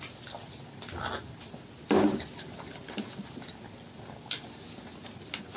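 People eating french fries by hand: soft chewing and small clicks of fingers and fries against plates, with one loud sharp thump about two seconds in.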